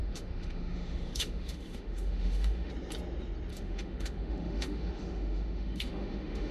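Eating sounds: chewing, with a few sharp clicks of a wooden spoon scooping against a stainless steel lunch container. A low steady rumble runs underneath.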